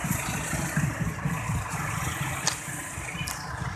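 Low rumble of a passenger train rolling away along the track, easing slightly about three seconds in, with two short clicks near the end.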